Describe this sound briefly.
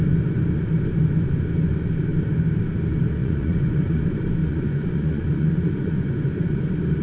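Steady rush of air over the canopy and through the cockpit of an HK-36 Dimona motor glider gliding with its engine stopped and propeller standing still.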